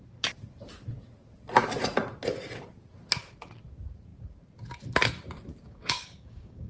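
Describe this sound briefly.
Hard plastic glitter containers being handled, opened and set down, with sequins shaken out onto a tray of slime: an irregular run of clicks, taps and light rattles in short clusters with pauses between them.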